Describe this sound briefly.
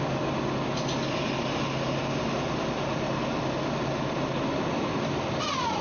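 Diesel railcar's engine idling, heard inside the passenger cabin while the car stands at a platform: a steady low hum with a few light clicks.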